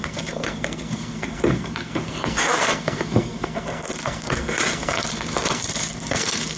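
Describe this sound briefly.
Plastic shrink-wrap being torn and peeled off a trading card box, the cellophane crinkling, with scattered small clicks and taps of the box being handled.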